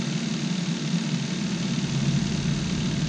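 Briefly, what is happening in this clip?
Kia Rio's 1.6 GDI four-cylinder engine idling steadily.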